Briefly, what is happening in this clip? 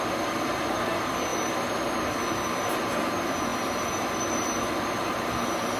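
Metal-cutting lathe running as the tool turns a fountain nozzle.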